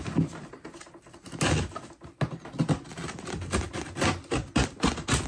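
A dull knife blade sawing and scraping through the taped seam of an old box: irregular scratches and small crackling clicks, sparse at first and coming thicker in the second half.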